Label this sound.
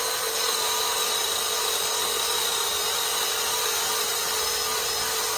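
chainsaw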